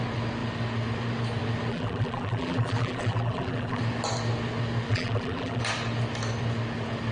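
Steady low electrical hum, with a few light clinks of a spoon and fork against a plate as someone eats. The sound cuts off abruptly near the end.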